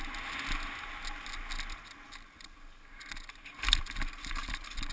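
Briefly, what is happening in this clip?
Mountain bike ridden fast down a dirt forest trail, heard from a helmet camera: a steady rush of wind and tyre noise with a low rumble, and several sharp knocks from the bike hitting bumps.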